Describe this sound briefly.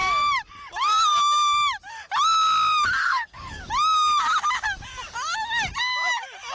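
Riders screaming on a reverse-bungee slingshot ride in flight.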